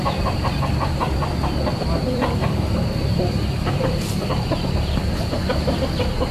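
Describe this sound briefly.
Chickens clucking in a run of short, quick notes, over a steady high-pitched insect drone.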